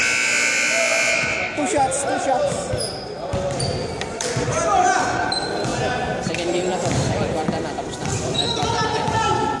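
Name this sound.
buzzer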